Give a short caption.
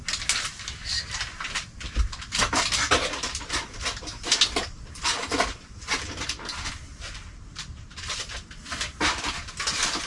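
Rummaging through cardboard boxes and bags: irregular rustling, crinkling and shuffling of packed items being handled.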